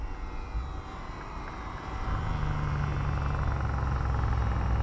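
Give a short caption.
Brushed electric motor and propeller of a radio-controlled Super Cub LP model plane whining in flight, its pitch slowly rising and falling as it circles.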